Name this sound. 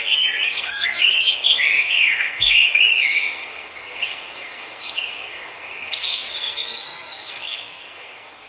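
songbird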